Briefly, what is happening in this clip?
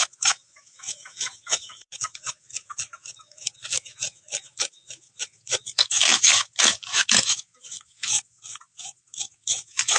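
Pomfret being scaled on an upright bonti blade: quick, dry scraping strokes in uneven runs.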